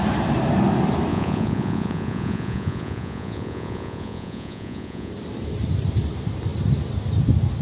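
Outdoor background noise with a steady hiss and faint high chirps of insects around the middle, with soft low thuds near the end.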